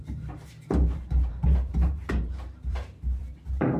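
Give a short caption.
Hands working rosca dough on a work board.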